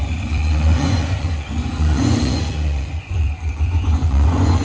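A Fox-body Mustang's 5.0 V8 running at a low, uneven idle while the car rolls slowly, with a brief dip in level about three seconds in.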